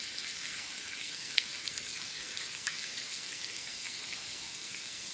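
Spinning reel on a light picker rod being wound in as a small fish is reeled to the bank: a faint steady hiss with a couple of small ticks.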